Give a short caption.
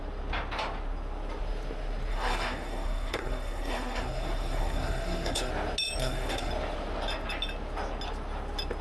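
Heavy-truck diesel engine idling with a steady low rumble.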